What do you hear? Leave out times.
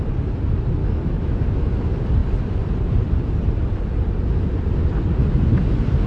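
Wind rushing over the microphone of a paraglider in flight, a steady low rush. A paragliding variometer beeps a few times.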